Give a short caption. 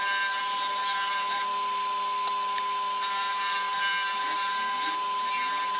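Benchtop disc sander running with a steady hum while the inside edge of a hardwood handle blank is sanded against its disc.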